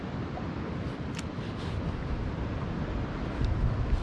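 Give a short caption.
Wind buffeting the microphone over sea water lapping around the kayak, a steady rushing noise, with a few short sharp clicks scattered through it.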